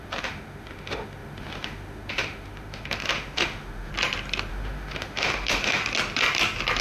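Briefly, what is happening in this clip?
Hard plastic toy figures clicking and clattering as they are handled and fitted onto a plastic stand.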